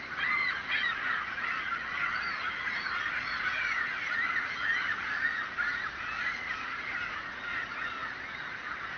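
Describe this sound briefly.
A flock of gulls calling without a break, many short cries overlapping at once.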